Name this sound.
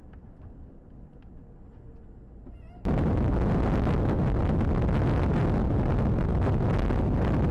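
road noise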